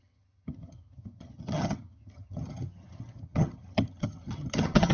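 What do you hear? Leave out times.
Cardboard box being cut open with a knife and its flaps pulled open: irregular scraping, tearing and knocking.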